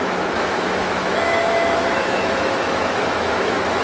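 Inside a Mercedes-Benz Citaro city bus under way: a steady rush of engine and road noise with a low drone, and a few faint high whines that come and go in the middle.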